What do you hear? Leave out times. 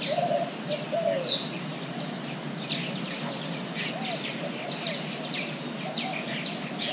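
A chorus of wild birds calling: many short high chirps and whistles over a steady, lower, wavering run of calls.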